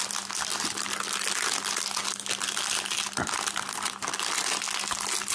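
Small plastic zip bags of diamond painting drills crinkling and rustling as they are handled and sorted, a continuous crackle of small clicks.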